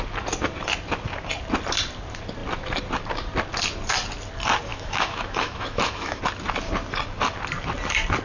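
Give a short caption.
Close-miked chewing and mouth sounds of a person eating spicy khichdi by hand, a dense, irregular run of sharp wet clicks and smacks.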